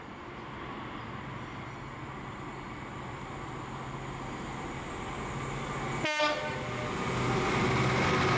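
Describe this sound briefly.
Class 66 diesel locomotive approaching at the head of a freight train, its engine drone building steadily.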